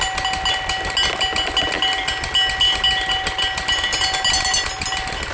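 Holmes pedestal fan running fast and wobbling, with a steady ringing tone over rapid metallic clinking and rattling.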